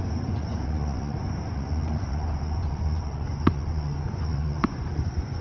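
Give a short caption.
Steady, high-pitched insect chorus of crickets, over a low, steady rumble.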